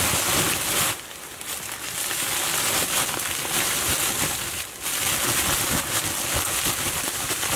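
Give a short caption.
Irregular rustling and crinkling of a woven plastic sack being handled as bamboo shoots are tipped into it from a bamboo basket, with dry fallen bamboo leaves rustling underfoot.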